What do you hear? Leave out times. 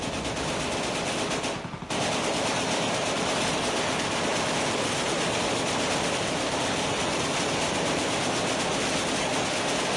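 Automatic machine-gun fire: long bursts running together into nearly continuous shooting, with only brief breaks.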